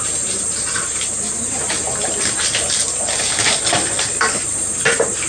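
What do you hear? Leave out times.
Wooden spoon stirring thick tomato sauce in a metal pan.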